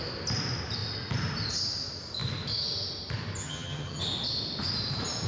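Basketballs bouncing on a gym floor in irregular low thuds, with many short high-pitched sneaker squeaks over them.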